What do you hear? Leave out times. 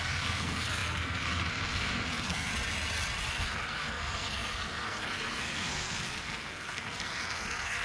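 Hose-fed gas soldering torch hissing steadily as its flame heats a radiator's tank-to-header seam for soft soldering.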